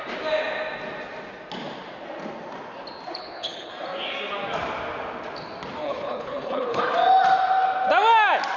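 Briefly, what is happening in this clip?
Indoor youth football match in a large gym hall: voices calling and shouting throughout, mixed with the thuds of the ball being kicked and bouncing on the wooden floor.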